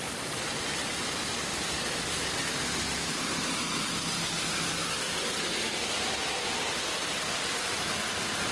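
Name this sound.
rain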